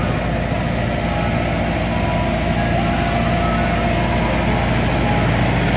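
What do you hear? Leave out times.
Mister Softee ice cream truck's engine running in a steady drone as the truck moves slowly along. A few short, high beep-like tones sound over it now and then.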